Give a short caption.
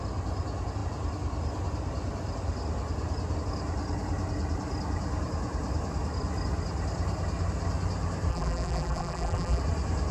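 Diesel freight train passing.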